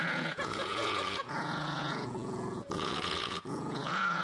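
West Highland white terrier vocalizing in about five drawn-out, pitched calls with short breaks between them, the loudest near the end.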